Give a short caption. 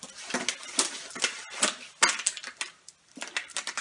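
Full plastic water bottles being juggled: irregular taps and crinkles as the bottles slap into the hands.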